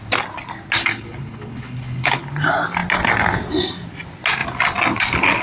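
Skateboards clacking and knocking on a concrete path: about ten sharp knocks of decks and wheels scattered through, with children's voices faintly in between.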